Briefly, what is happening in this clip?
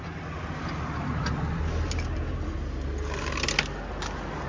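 Road vehicles passing by, each a low engine hum with tyre noise that swells and fades, about three in turn, with a few sharp metallic clinks of tools on the car in between.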